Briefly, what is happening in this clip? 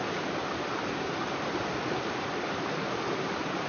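Small stepped waterfall pouring over boulders into a rock pool: a steady, even rush of falling and splashing water.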